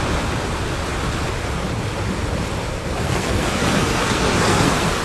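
Ocean surf: a continuous rush of rough sea waves that swells into a louder breaking surge about three and a half seconds in.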